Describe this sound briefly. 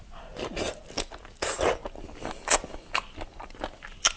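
Crunching and chewing of raw, shell-on shrimp marinated in spicy sauce, with many short, sharp crunches.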